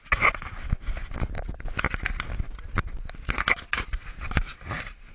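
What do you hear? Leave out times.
Camera handling noise: rubbing, scraping and irregular knocks on the microphone as the camera is picked up, swung around and set down again.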